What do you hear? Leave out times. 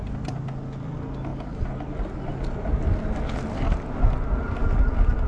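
A vehicle's motor humming steadily.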